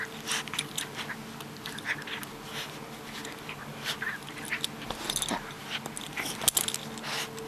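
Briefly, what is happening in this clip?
Maltese dog play-biting and mouthing a person's hand and sweater sleeve: scattered snaps, clicks and rustling of fur and fabric.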